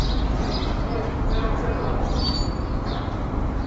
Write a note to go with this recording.
Pedro Moreno Street, in front of the El Mezquitito Temple during the first day of phase 3 of COVID-19. (I stopped to record while going for some medicine.) I made this recording on April 21st, 2020, at 2:36 p.m. I used a Tascam DR-05X with its built-in microphones and a Tascam WS-11 windshield. Original Recording: Type: Stereo, Esta grabación la hice el 21 de abril 2020 a las 14:36 horas.